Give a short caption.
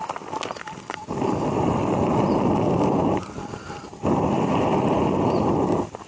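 A person blowing hard into the smouldering Swedish fire torch to fan its embers into flame.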